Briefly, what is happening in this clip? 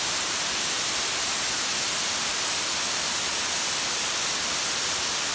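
Turbocharged 4.8-litre LS V8 with a GT45-type turbo running on an engine dyno.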